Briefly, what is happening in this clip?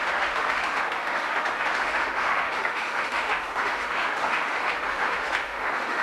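Steady applause from a small audience, many hands clapping.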